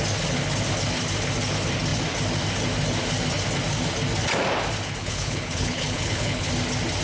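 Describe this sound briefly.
A 1964 Pontiac GTO's 428 V8, bored 30 over, idling steadily, heard through its exhaust.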